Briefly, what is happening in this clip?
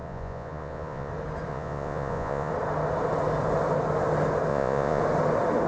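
Freight train passing over a short steel girder bridge. A rising rumble.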